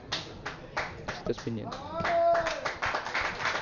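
Scattered hand clapping from a small crowd of spectators, applauding a substituted player, that grows denser in the second half. A voice calls out briefly about two seconds in.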